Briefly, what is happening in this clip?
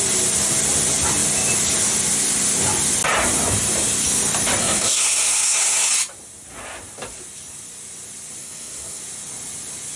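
Kitamura Mycenter HX300iF horizontal machining center running with a steady hiss of coolant spray.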